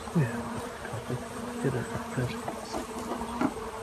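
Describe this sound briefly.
Honey bees buzzing around an open hive: a steady hum.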